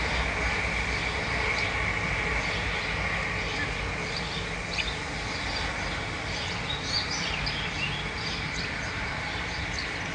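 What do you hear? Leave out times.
Steady outdoor background noise with a low rumble.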